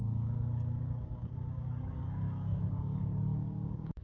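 Rally car engine running hard on a gravel stage, a steady engine note that holds with slight rises and falls, cut off abruptly just before the end.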